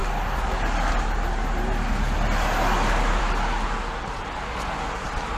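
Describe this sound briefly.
A car passing on the street.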